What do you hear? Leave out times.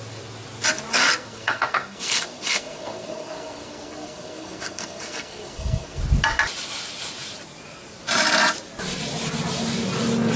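Hand-working of wet cement render: a steel trowel scraping and tapping on the cement.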